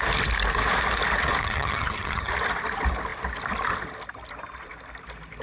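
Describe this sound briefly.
Whitewater rushing and splashing over the bow of a kayak, close to the water.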